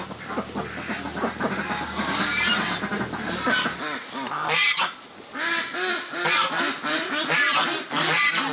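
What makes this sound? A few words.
goose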